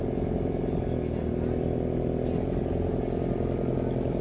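A vehicle engine running steadily at one unchanging speed.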